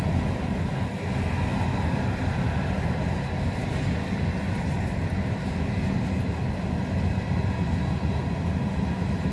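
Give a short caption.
Kansas City Southern de México freight train's open-top cars rolling past, a steady low rumble of wheels on rail.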